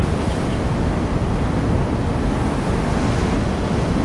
Gangzai, Manzhou Township - Beside the fishing port
Beside the fishing port, wind sound, Sound of the waves, Tetrapods
Zoom H2n MS+XY